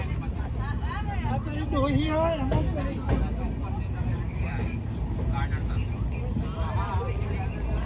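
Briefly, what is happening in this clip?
Passengers' voices chattering close by over a steady low rumble.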